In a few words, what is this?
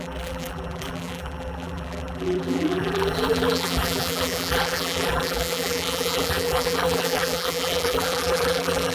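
electric motor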